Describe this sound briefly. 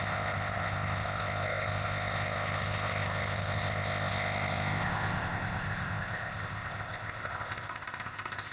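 Farm tractor's diesel engine running as the tractor drives closer, growing gradually louder.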